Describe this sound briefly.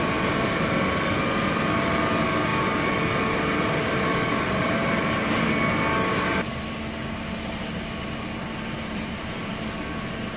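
Soda-cracker production line machinery running: a steady, loud hum of conveyor drives, motors and fans, with several constant whining tones.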